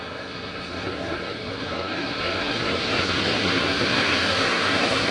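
Recorded soundscape track of steady rushing, rumbling noise, engine-like, that swells louder through the second half.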